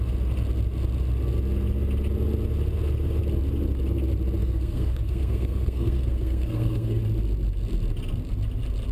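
A Toyota MR2 Spyder's 1.8-litre four-cylinder engine running at low speed, heard from inside the cabin as a steady drone. Its note drops lower about seven and a half seconds in.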